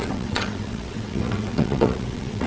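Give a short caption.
HP Envy Inspire 7955e inkjet printer running a print job: a steady mechanical hum with repeated clicks and whirring swells as the paper feeds and the print mechanism moves.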